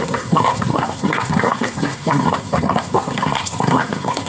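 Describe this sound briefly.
Aquarium air bubbler gurgling in the tank water: a steady, dense stream of bubbles popping and glugging.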